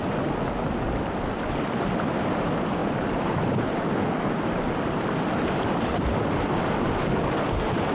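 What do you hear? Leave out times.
Whitewater of a river rapid rushing around a kayak, growing louder as the boat runs through the rapid, with some wind buffeting the microphone.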